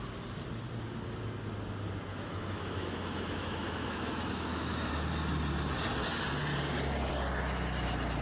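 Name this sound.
car engine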